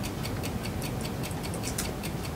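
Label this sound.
laptop keyboard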